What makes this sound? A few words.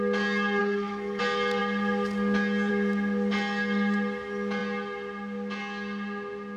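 church bell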